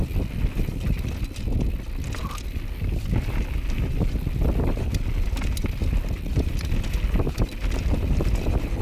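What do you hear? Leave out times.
Downhill mountain bike running fast down a rocky gravel singletrack: a steady low rumble of tyres on loose gravel mixed with wind buffeting the camera's microphone, broken by scattered sharp clicks and knocks as the bike jolts over stones.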